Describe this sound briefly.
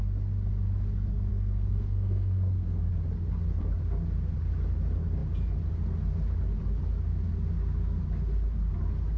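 Motorboat engine running under way, with wind buffeting the microphone and water rushing past.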